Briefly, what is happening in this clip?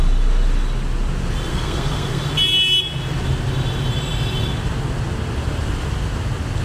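Busy street traffic on a wet road.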